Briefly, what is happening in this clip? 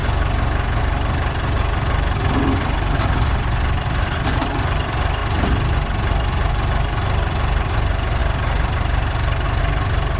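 Landini Trekker 85 crawler tractor's Perkins diesel engine idling steadily, with no revving.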